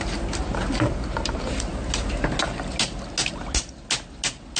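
Oyster shells knocking and clicking: a quick run of sharp taps, about three a second, starting about halfway in.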